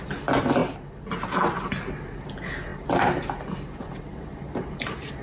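Cut eggplant cubes being scooped off a plastic cutting board with a kitchen knife and tipped into a bowl: a few separate soft knocks and clatters, spaced out rather than the steady rhythm of chopping.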